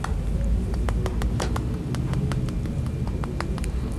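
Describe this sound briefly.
A young hare's mouth clicking as it licks and nibbles at a couch cushion.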